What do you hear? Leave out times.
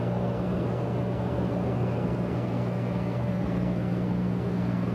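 Steady cabin drone of a Tupolev Tu-134B in cruise: its tail-mounted Soloviev D-30 turbofans heard as two low, even hums under a broad wash of noise.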